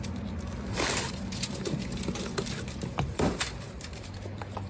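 White plastic packing straps being pulled and worked off a cardboard box: light scraping and crinkling with small clicks, a sharper crack about a second in, and the loudest, a single sharp click, about three and a half seconds in.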